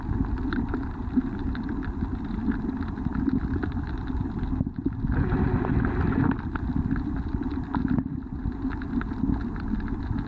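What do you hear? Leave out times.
Muffled underwater rumble and sloshing picked up by an underwater camera's built-in microphone, crowded with short clicks and crackles, swelling briefly a couple of times.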